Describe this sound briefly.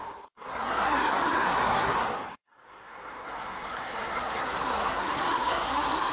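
Distant jet engine noise of an Airbus A330-300 with Rolls-Royce Trent 700 engines passing high overhead.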